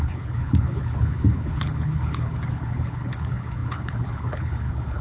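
Dog eating dry food off the ground: scattered light crunching clicks over a low steady rumble.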